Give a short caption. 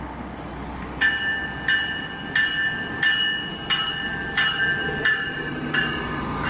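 Stadler GTW diesel light-rail train approaching with a steady low rumble.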